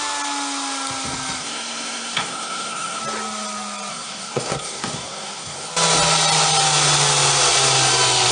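The router's motor spinning down after being switched off, its whine falling slowly and steadily in pitch, with a few sharp knocks as a hold-down clamp is set on the wooden board. About five and a half seconds in, a steady hiss cuts in suddenly.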